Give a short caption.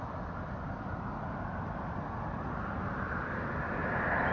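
Airbus A350 airliner with Rolls-Royce Trent XWB turbofans on final approach, gear down.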